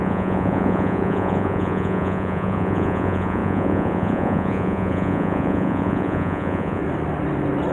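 Boat engine running at an even, low drone, its hum shifting slightly about halfway through.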